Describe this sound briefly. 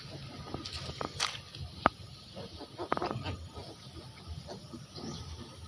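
Pigs and piglets moving over dry leaves and twigs: scattered rustling and crackling with sharp clicks.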